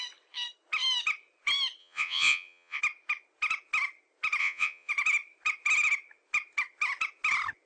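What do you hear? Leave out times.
Common moorhens calling.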